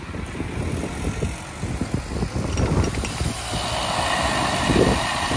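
Fire hydrant being opened up to flush: water spraying out with a rushing hiss that swells about three and a half seconds in as the flow grows to a full gush. A low rumble runs underneath.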